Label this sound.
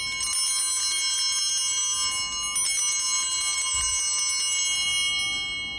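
altar bell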